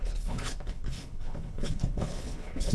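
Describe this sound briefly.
A sheet of paper being folded down and creased by hand on a wooden table: irregular rustling and rubbing strokes as the fingers run along the fold.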